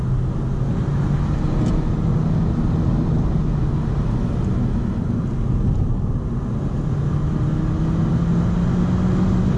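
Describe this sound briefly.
Audi A3 1.4 TFSI's turbocharged four-cylinder petrol engine and tyre rumble heard from inside the cabin while driving.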